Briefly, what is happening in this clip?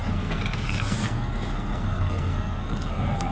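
Steady low rumble of motor vehicle traffic.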